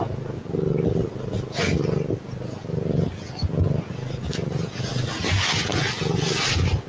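Domestic cat purring faintly and steadily while being stroked, with cloth rustling over it, loudest about five to six seconds in, and one sharp click about four seconds in.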